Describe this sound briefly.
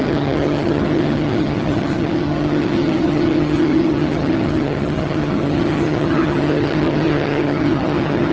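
Jet engine and airflow noise of a Boeing 787-9 Dreamliner landing and rolling out on the runway.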